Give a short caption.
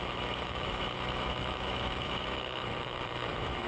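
AJS 650 CSR parallel-twin engine pulling along the road, heard from the rider's position with wind rush.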